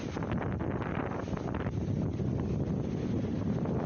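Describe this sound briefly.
Wind buffeting the microphone as a steady, gusting low rumble, with sea surf breaking beneath it.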